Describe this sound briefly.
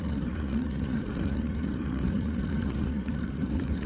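Wind buffeting the microphone of a handlebar-mounted camera on a moving road bike: a loud, steady rumble that barely changes.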